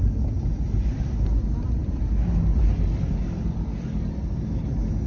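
Steady low rumble of a car in motion, with road and wind noise and no distinct events.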